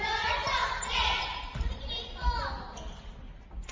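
A volleyball struck a few times with sharp slaps as players pass it around, echoing in a large gymnasium, with players' voices calling between hits.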